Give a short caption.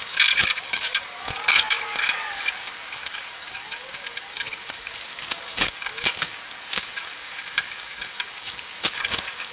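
Quick clusters of clicks, clinks and rattles of nuts, bolts, washers and a wrench against the sheet-metal panels of a blast cabinet being bolted together, sped up.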